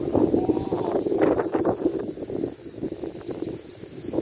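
Insects trilling steadily in a high, pulsing drone, under a louder irregular low rushing noise that swells and fades.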